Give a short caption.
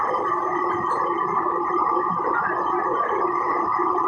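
Steady roar of a commercial wok range's gas burners, with the range's tap running and a couple of brief metal clinks of a ladle against a wok.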